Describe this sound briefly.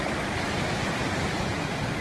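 Ocean surf breaking and washing ashore.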